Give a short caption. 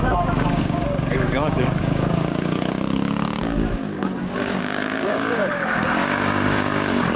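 Vehicle engines running in the lot under the overlapping chatter of a crowd of people.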